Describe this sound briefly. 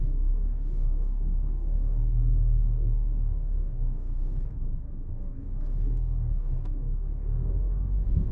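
Isuzu D-Max's 3.0-litre four-cylinder turbo-diesel pulling at low speed over rough off-road ground, with a constant deep rumble and revs that rise and fall. A few short knocks and clicks come through now and then.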